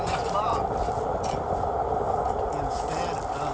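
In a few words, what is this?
metal ladder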